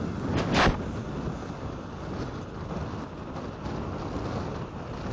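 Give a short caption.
Steady wind rush on the microphone with engine and road noise from travelling at highway speed among a group of motorcycles.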